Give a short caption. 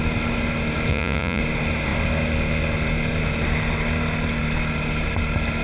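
Outboard motor of an inflatable boat running steadily, with water swishing along the hull.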